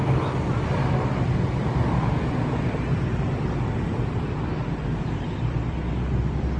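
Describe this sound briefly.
Motor of an RC model seaplane running hard, with a couple of steps in pitch.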